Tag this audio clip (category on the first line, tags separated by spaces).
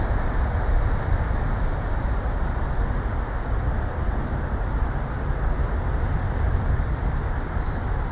Soundscapes > Nature
alice-holt-forest meadow natural-soundscape phenological-recording raspberry-pi